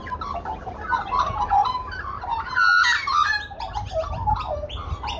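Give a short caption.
Australian magpies calling.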